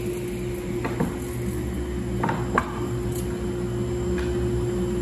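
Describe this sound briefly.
Table saw running with a steady hum.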